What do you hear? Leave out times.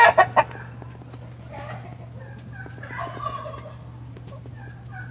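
Silver Laced Wyandotte chickens calling.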